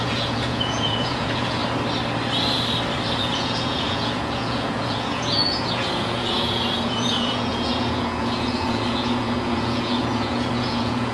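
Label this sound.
bird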